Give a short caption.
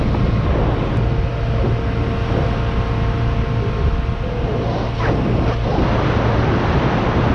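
Boat running at a steady cruise of about 27 knots: the carbureted 350 V8 MerCruiser sterndrive drones under wind buffeting the microphone and water rushing past the hull, with brief gusts here and there.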